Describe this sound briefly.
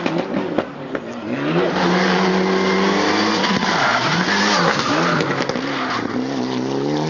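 Mitsubishi Lancer Evolution rally cars, turbocharged 2.0-litre four-cylinder engines, driven hard on a stage. Several cars come through one after another, each note climbing and dropping back again and again as they shift through the gears.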